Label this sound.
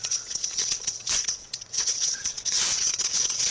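card pack wrapper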